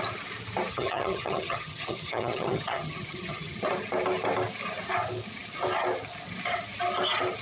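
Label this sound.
spatula stirring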